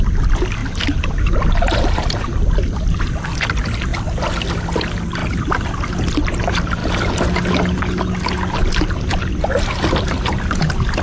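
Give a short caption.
Water lapping and trickling against the hull of a Moken 12.5 kayak moving through calm water, with scattered knocks.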